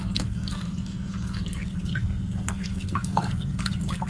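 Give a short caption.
Water in a small tarp-lined fish pond trickling and dripping with light splashes, over a steady low hum. A few sharp ticks stand out.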